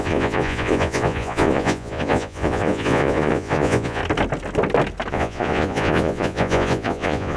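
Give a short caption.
Hail and rain pelting a car's roof and windows, heard from inside the cabin: a dense, unbroken clatter of hard hits.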